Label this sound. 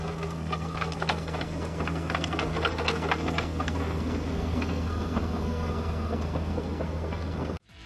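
diesel engine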